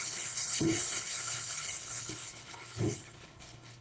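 Soapy sponge scrubbing the outside of a cooking pot: a steady rubbing hiss, with a light knock of the pot about a second in. The scrubbing dies away near the end.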